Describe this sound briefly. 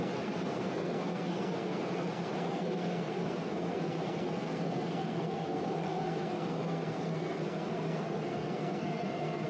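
Subway train running, heard from inside the carriage: a steady rumble of motion noise with a low hum underneath.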